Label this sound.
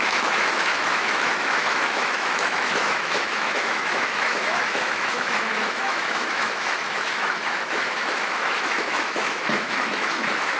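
crowd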